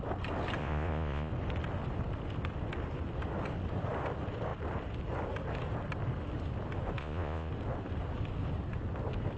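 Mountain bike descending a dry dirt trail at speed: wind rushing over the microphone and tyres running over dirt, with frequent sharp clicks and rattles from the bike jolting over bumps.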